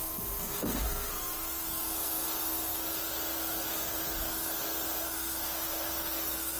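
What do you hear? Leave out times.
Small motor of a cordless airbrush running steadily with a hiss of air, blowing puddles of acrylic paint outward into flower shapes.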